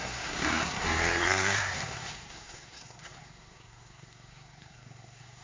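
Dragon 200 quad bike engine revving loudly as the ATV passes close by, then settling to a quieter, steady drone about two seconds in as it rides off through tall grass.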